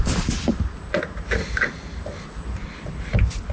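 Scattered light clicks and taps of a small hand tool against plastic car door trim as a trim piece is pried up, with a couple of sharper clicks near the end.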